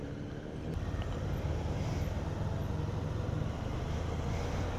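Motorcycle engine running with road and wind noise while riding, heard from on the bike. The sound steps up in level about a second in and then holds steady.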